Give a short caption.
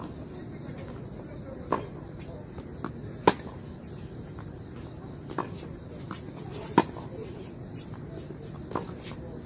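Tennis ball struck by rackets in a long, unbroken baseline rally.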